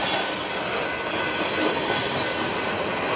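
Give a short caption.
Freight train cars rolling past close by: a continuous rumble with the wheels clattering over the rails, swelling and easing as each car goes by. The cars are lumber-loaded flatcars and boxcars of a BNSF mixed freight.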